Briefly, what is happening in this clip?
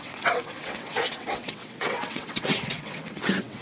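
A pitbull-mastiff mix dog mouthing and tugging at a rollerblade skate on concrete.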